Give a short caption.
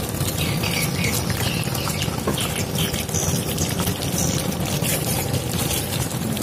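A group of puppies eating mushy food from a plastic tub: steady, irregular wet chewing, lapping and smacking, with many small clicks.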